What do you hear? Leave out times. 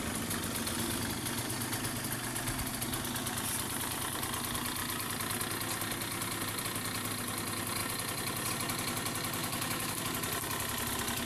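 Benelli 49x scooter's 50cc two-stroke engine. A few faint clicks first.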